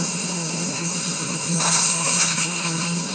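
Steady hiss with a constant low hum from dental operatory equipment running chairside, beginning abruptly just after the start. A brighter rush comes about two seconds in.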